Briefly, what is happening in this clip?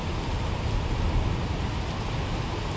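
Heavy rain falling steadily on a flooded street.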